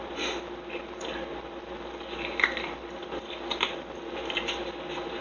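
Close-miked eating: soft chewing and mouth smacks, with a few sharp clicks around the middle.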